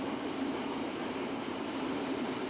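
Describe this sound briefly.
Tokyo Metro 07 series subway train running, heard from inside the car: a steady rumble of wheels on rail, with a low hum that fades in and out.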